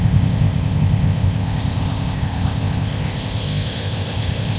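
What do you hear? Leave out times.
A steady low rumble with a fainter hiss above it, unbroken throughout.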